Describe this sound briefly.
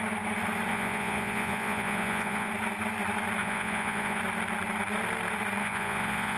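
Quadcopter's electric motors and propellers buzzing steadily in flight, recorded from the camera on the drone itself.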